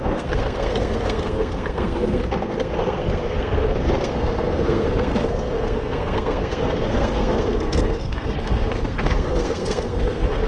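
Mountain bike riding fast down a dirt forest singletrack: steady wind rush on the microphone and tyre noise, with scattered clicks and rattles from the bike.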